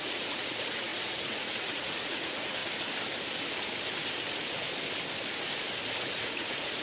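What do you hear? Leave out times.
Running water rushing steadily in an even, unbroken hiss.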